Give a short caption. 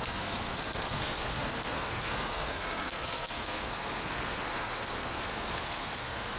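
Steady heavy rain with water overflowing from gutters, a dense patter with many small drop ticks.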